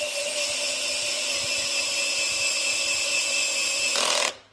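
Handheld electric drill running steadily with a steady whine as its bit cuts through a hole in a thick acrylic block. A brief louder grind about four seconds in, then the drill stops and starts again right at the end.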